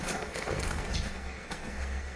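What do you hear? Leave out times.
Rustling and knocking from a cardboard carry box being handled at a mesh cage.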